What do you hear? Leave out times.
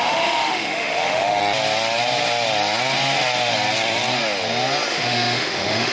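Two-stroke chainsaw revving up and down repeatedly as it cuts into an old tamarind trunk.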